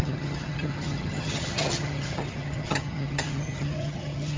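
Several sharp metallic clicks of a hand tool knocking against the brake rotor and steering knuckle of a car's front wheel assembly, over a steady low mechanical hum.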